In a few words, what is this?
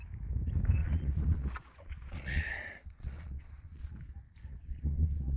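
metal detector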